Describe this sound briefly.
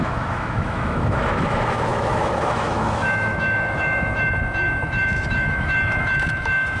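Road traffic passing.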